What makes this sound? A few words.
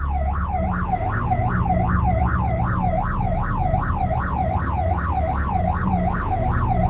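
siren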